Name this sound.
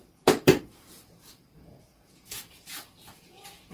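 kitchen containers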